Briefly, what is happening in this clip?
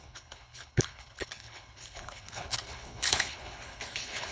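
Handheld packing-tape gun being handled and loaded with a roll of tape.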